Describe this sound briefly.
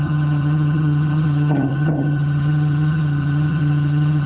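Waste compactor container's motor running with a steady hum.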